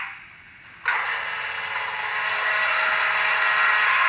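Sound decoder of a Broadway Limited Paragon4 HO-scale EMD GP20 model locomotive playing its startup sequence through the model's small speaker. After a near-silent second, the recorded diesel engine fires up suddenly and runs, building steadily louder.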